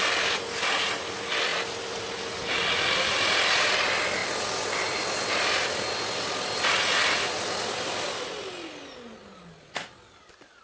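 Canister vacuum cleaner, fitted with a new motor, running while its bare hose end sucks up dirt and grit from the floor in several loud rushing surges. Near the end it is switched off: the motor winds down with a falling whine, followed by a single sharp click.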